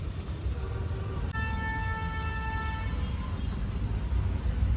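Road vehicle rumble with a vehicle horn honking once, a steady blast of about a second and a half starting about one and a half seconds in.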